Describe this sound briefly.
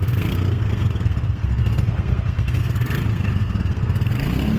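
Exhaust of a Royal Enfield Bullet 350's 349 cc single-cylinder J-series engine, running steadily with a dense low pulse.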